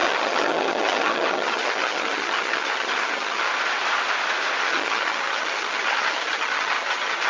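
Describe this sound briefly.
Steady rain falling during a thunderstorm: an even, unbroken hiss with no thunderclap.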